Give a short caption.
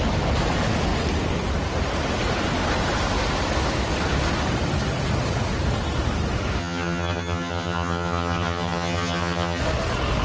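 Cars and a truck driving slowly through deep floodwater: engines running low under a steady rush and splash of water pushed aside by the wheels.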